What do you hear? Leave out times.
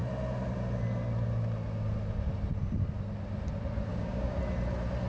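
Ferrari FF's 6.3-litre V12 running cold, its exhausts steaming.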